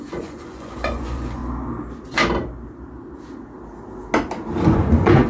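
Wooden spatula knocking and scraping against a non-stick frying pan as a chapati is turned over: a few separate sharp clacks, the loudest near the end.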